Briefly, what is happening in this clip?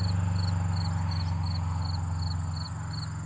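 Subaru WRX STI's turbocharged 2.5-litre flat-four exhaust giving a steady low drone as the car drives away, the drone slowly fading.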